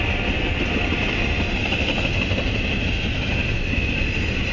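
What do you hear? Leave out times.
Double-stack intermodal container freight train rolling past close by: a steady rumble and clatter of wheels on rail.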